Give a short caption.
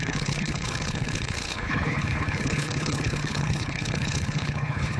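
Motorcycle engine running steadily as the bike rides along the road.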